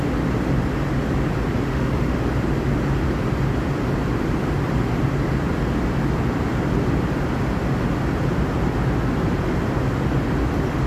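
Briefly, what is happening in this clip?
LIRR M3 electric multiple-unit train standing at the platform, its equipment giving off a steady low hum.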